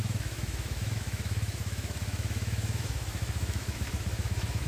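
An engine running steadily, a low sound with a fast, even pulse.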